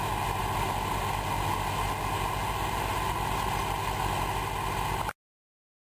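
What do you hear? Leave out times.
Diesel engines of Hattat farm tractors running steadily as they pull tillage implements through the soil.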